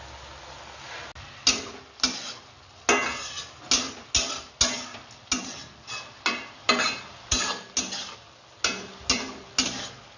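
Metal spatula knocking and scraping against a metal kadai as spinach and potato are stirred, about two strikes a second, each with a short ring. The strikes start about one and a half seconds in and stop near the end, over a faint sizzle from the pan.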